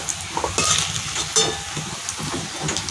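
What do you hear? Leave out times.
Fish-roe fritters sizzling in hot oil in a kadai, with a metal spatula repeatedly clicking and scraping against the pan as the fried fritters are lifted out.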